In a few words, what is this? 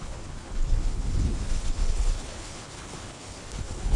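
wind noise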